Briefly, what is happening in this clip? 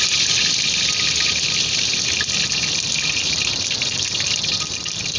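Steady hiss of oil heating in a carbon-steel wok over a high-flame gas burner.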